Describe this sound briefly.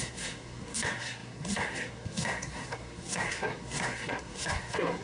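Kitchen knife chopping vegetables on a wooden cutting board.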